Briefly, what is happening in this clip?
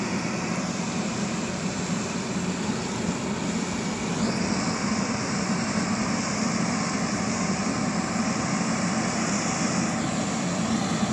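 Cat 160K motor grader's diesel engine running steadily.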